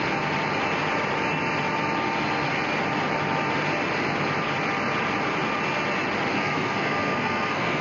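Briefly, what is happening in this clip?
Homag KL 26 Optimat double-sided edgebanding machine running: a steady, even machine noise with a few faint steady tones.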